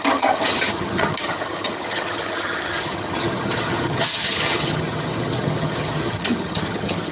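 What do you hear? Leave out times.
A metal storage cabinet is opened.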